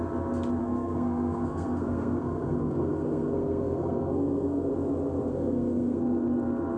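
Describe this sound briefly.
Large Paiste gongs played with a soft mallet, ringing in a continuous, steady wash of deep tones.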